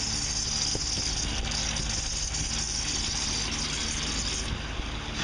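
Motorboat engine running steadily while the boat is under way, with a high hiss over it until near the end. There is a single sharp knock just before the end.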